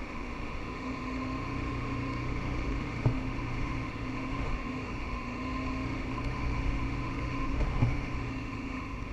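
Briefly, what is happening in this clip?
BMW G 310 GS's single-cylinder engine running faintly at low, steady revs, its note wavering slightly, with a few brief knocks as the bike rides a rough dirt track.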